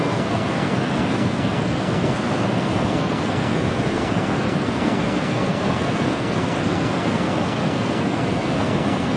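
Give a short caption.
Multi-tiered waterfall cascading over rock ledges: a steady, even rush of falling water.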